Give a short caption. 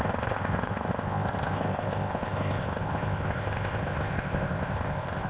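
Boeing Chinook tandem-rotor helicopter flying with a slung firefighting water bucket: a steady, rapid rotor-blade chop over a deep, continuous drone.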